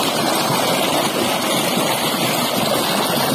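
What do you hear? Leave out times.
Shallow creek rushing over rocks, a steady babble of flowing water.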